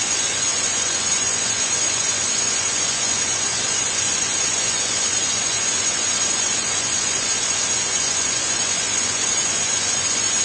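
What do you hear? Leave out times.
Steady hiss with a thin, constant high whine: cockpit noise of a Diamond DA42 twin-diesel aircraft climbing at climb power.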